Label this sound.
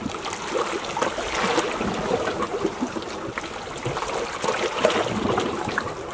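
sea waves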